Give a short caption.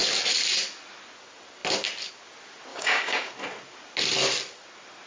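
Cotton fabric rustling and crinkling as it is folded into pleats and pinned by hand, in about five short bursts with light clicking of pins being handled.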